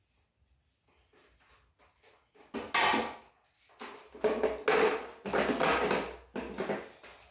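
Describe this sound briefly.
Handling noise.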